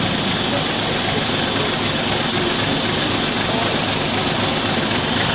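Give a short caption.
Steady wind noise rushing over the microphone, even and unbroken, with a faint high whine beneath it.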